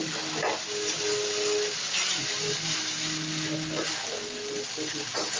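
Noodles and vegetables sizzling in a hot pan as they are stirred, with a steady frying hiss. The utensil knocks and scrapes against the pan now and then, loudest about half a second in and again near the end.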